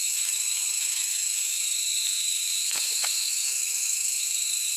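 Night-time insect chorus, crickets and the like, calling in a steady high-pitched trill made of several even tones. Two faint clicks come about three seconds in.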